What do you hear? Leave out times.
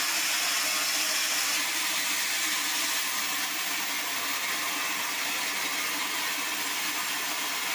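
Band sawmill running and sawing through a log: a steady, even noise with a faint motor hum beneath it.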